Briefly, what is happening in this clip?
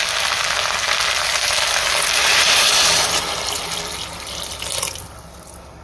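Hot water being poured into a pressure cooker pot over sautéed rice and masoor lentils.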